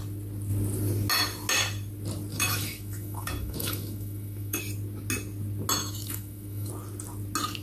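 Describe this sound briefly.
Cutlery clinking and scraping against dishes as someone eats: a scattered run of sharp clicks, with a few louder pairs of strikes.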